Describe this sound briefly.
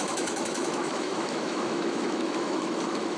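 A 1½-inch scale live-steam locomotive running along the track.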